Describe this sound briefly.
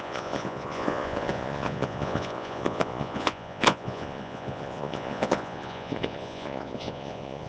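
Skateboard wheels rolling on smooth concrete, a steady rumble broken by several sharp clacks of the board against the concrete.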